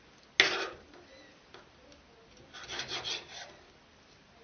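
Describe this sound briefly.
Kitchen knife cutting raw chicken gizzards on a wooden cutting board: irregular bouts of the blade slicing through and scraping across the wood.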